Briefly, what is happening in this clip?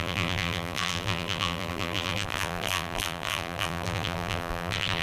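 Computer keyboard being typed on: a quick, irregular run of key clicks that keeps going, with short pauses between bursts.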